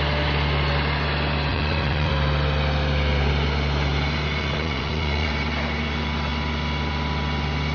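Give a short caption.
John Deere 4044M compact tractor's diesel engine running steadily as it works dirt with its rear blade, a faint whine rising and falling over the drone.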